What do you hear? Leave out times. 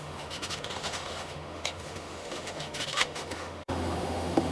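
Brown eggs being handled and lifted out of a paper-pulp egg tray: scraping and rubbing, with a few sharp clicks of shell on shell or on the tray.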